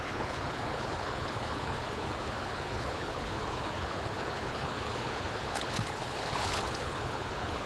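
Steady rush of water flowing out below a dam spillway, with wind on the microphone. About five and a half seconds in there are a couple of sharp knocks and a brief clatter.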